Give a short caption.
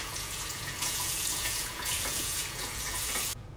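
Bathroom sink tap running while water is splashed onto the face with cupped hands to rinse off a gel face mask, with many short splashes.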